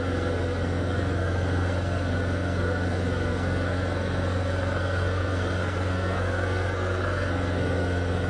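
Light aircraft's engine and propeller droning steadily in level cruise, heard from inside the cockpit, with a deep, even hum and no change in power.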